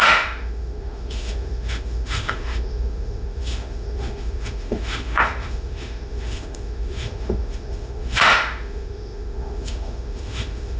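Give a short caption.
Kitchen knife cutting through a ripe pineapple and knocking on a wooden cutting board.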